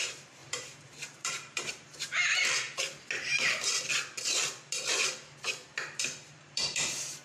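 Steel spoon scraping and stirring semolina and gram flour roasting in ghee in an aluminium pot, with repeated scraping strokes about twice a second that stop about six and a half seconds in.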